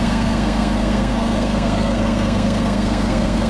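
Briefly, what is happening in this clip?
John Deere 214 garden tractor's single-cylinder Kohler engine running at a steady speed, driving a 37A snow blower attachment that is throwing snow. The engine note holds even throughout.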